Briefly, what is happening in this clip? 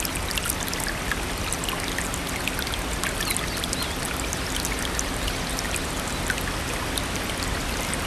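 Shallow rocky mountain stream rushing over stones and small cascades: a steady, even rush of water.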